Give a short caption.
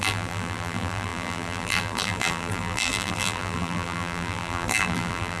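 Scattered sharp light clicks and taps, about eight in all at irregular intervals, over faint room hiss.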